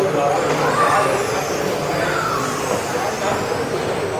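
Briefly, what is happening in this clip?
Several electric RC touring cars racing laps: high motor whines rise and fall as the cars speed up and brake, over voices in the hall. There are a few sharp knocks.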